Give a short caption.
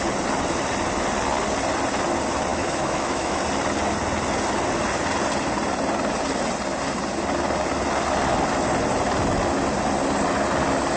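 Helicopter hovering low over water to fill a slung bucket: a loud, steady rotor beat with a constant high whine.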